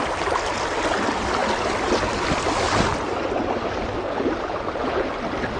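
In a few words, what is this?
river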